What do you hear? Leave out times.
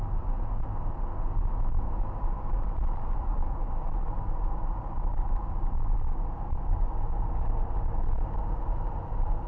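Steady road and engine noise inside a car cruising on a highway at about 100 km/h: a constant rumble with a hum.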